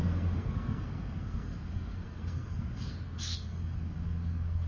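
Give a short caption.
Steady low vehicle rumble.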